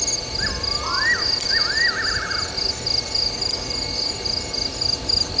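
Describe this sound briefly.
Night bush ambience.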